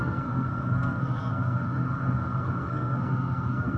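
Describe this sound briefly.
Electric stand fan running with a steady hum and a constant thin whine above it.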